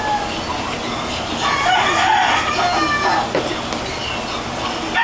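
A rooster crowing: one crow of about a second and a half near the middle, with another starting near the end. A short sharp click comes between them.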